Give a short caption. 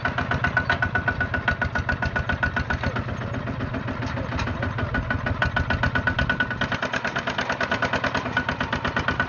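Kubota ZT155 single-cylinder diesel engine of a two-wheel walking tractor running under load, with fast, even firing pulses.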